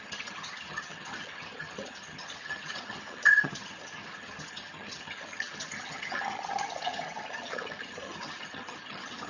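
Water poured from a bottle into a drinking glass in a thin, steady trickle. A single sharp knock about three and a half seconds in.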